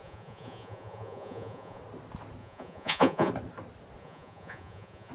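A quick cluster of three or four sharp knocks and clicks about three seconds in, with a faint tick or two after: the bipod-mounted bolt-action rifle being handled and set on the wooden shooting bench.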